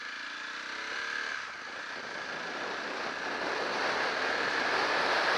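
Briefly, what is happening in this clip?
Aprilia Tuono's V-twin engine revving.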